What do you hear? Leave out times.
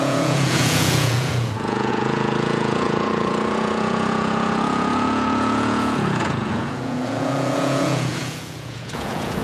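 Motorcycle engine running and accelerating, its pitch climbing slowly.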